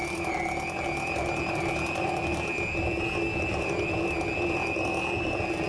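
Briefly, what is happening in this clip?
Electric hand mixer running steadily, its beaters churning through thick cookie dough as the sourdough starter is mixed into the creamed butter and sugar. A steady high motor whine that wavers slightly in pitch as the beaters work the dough.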